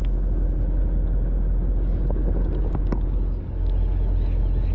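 Fishing boat's engine running steadily with a deep rumble, with a few light clicks from the angler handling his baitcasting reel.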